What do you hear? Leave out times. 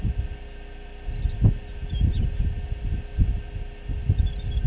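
Wind buffeting an outdoor microphone in irregular low rumbling gusts.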